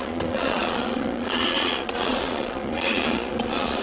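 Breathing hard and rhythmically through a firefighter's SCBA face mask, a hissing rush of air about once a second.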